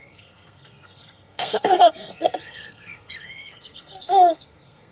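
Birdsong of high chirps and trills, with a baby giggling about one and a half seconds in and giving a short coo about four seconds in.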